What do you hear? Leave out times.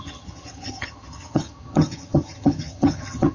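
Pen writing on paper.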